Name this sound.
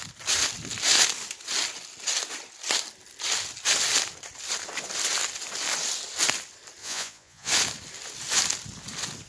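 footsteps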